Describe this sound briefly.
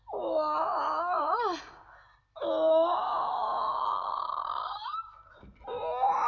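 A woman's theatrical wailing: three long, drawn-out cries, each wavering in pitch.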